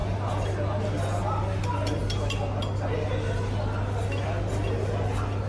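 Chopsticks clinking a few times against a ceramic noodle bowl while a man eats, over background voices and a steady low hum.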